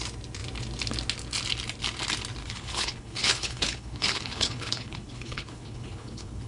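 Small clear plastic bag crinkling as it is handled and opened, a run of faint crackles that dies down about five seconds in.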